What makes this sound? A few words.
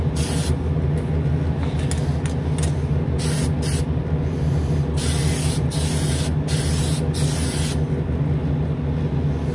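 spray can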